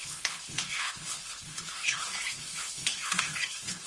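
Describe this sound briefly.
Garlic and julienned ginger sautéing in a little hot oil in a stainless steel pan with a steady sizzle, while a spatula stirs them, scraping and clicking against the pan many times.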